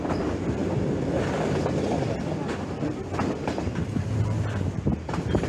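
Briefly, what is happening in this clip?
A moving passenger train heard from an open carriage window: steady running noise with irregular clickety-clack of the wheels on the track.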